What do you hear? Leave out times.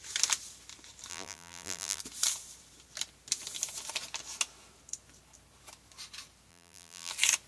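Brown kraft paper bag crinkling and rustling in irregular bursts as it is handled, its bottom flap taped and pressed down.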